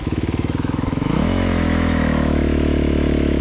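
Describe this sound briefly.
Enduro dirt bike engine running continuously, revving up and falling back again and again as the bike is ridden off-road.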